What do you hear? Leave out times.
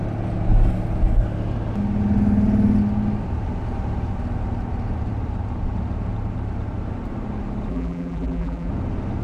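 1979 Chevrolet Corvette's V8 with dual exhaust running as the car drives, heard from inside the open-topped cabin.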